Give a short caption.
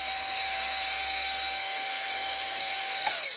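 Converted cordless drill motor and its gearbox running under bench power.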